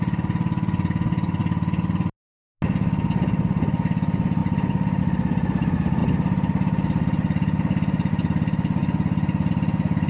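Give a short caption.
Small engine of a motorized outrigger boat (bangka) running steadily under way.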